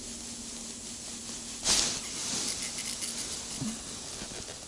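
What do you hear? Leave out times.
Irregular bursts of rustling and scraping from clothing and hands handling a small ice-fishing rod and a freshly caught roach, with a few sharp clicks.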